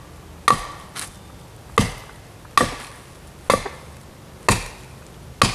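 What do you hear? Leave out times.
Hatchet chopping wood.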